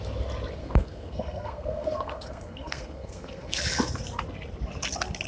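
Fishing reel being wound in on a lure retrieve: faint ticks and small dripping water sounds, with one sharp click about half a second in and a brief hiss a little after the middle.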